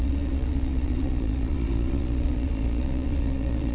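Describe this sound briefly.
MAZ-203 natural-gas city bus heard from inside the cabin while driving: a steady engine and drivetrain drone with road noise, its pitch drifting slowly as speed changes.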